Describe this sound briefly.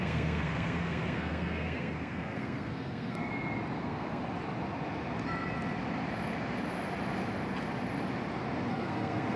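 Loud, steady city traffic noise.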